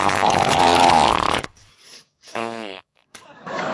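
A long, drawn-out fart with a pitch that rises toward its end. About a second later comes a second, shorter fart with a clear pitch.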